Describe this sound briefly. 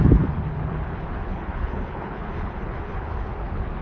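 Steady low outdoor rumble.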